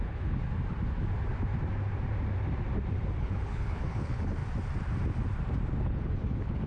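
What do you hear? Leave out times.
Steady wind rush on a bike-mounted camera's microphone while riding at racing speed, heavy and rumbling in the lows.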